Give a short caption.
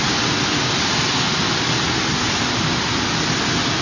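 Corn flakes processing machinery running.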